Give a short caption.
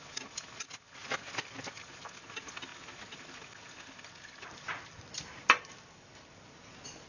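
Vietnamese-style spring rolls deep-frying in a pan of hot oil: a steady sizzle with crackling and scattered sharp pops and clicks.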